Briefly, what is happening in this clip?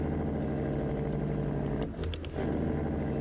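Straight-piped diesel engine of a Freightliner Classic XL semi truck running steadily.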